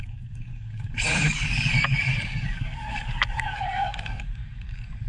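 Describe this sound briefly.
Band-powered speargun fired underwater.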